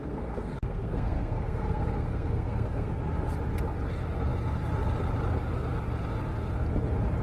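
Outboard motor of a small inflatable fishing boat running at idle, a steady low hum.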